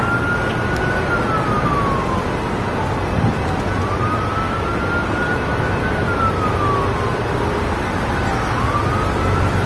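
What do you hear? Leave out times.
Emergency vehicle siren in a slow wail.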